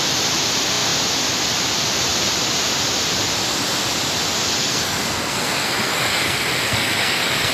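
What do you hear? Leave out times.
Flooded river in full spate, its fast, churning water making a loud, steady rushing noise.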